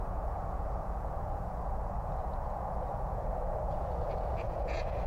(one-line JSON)
{"title": "Berlin, NSG Bucher Forst - Bogensee, forest pond ambience", "date": "2021-02-28 18:30:00", "description": "(remote microphone: AOM5024/ IQAudio/ RasPi Zero/ LTE modem)", "latitude": "52.64", "longitude": "13.47", "altitude": "54", "timezone": "Europe/Berlin"}